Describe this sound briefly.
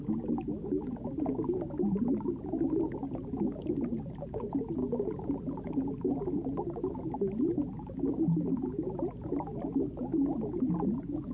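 Water heard through a submerged camera: a muffled, irregular bubbling and gurgling, with frequent small knocks.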